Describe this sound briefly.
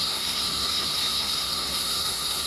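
Sawmill bench circular saw running and ripping wet rain tree wood: a steady high whine over hissing cutting noise.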